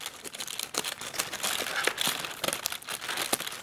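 Chocolate advent calendar being opened by hand: cardboard doors tearing and the foil inside crinkling, an irregular run of small crackles and clicks.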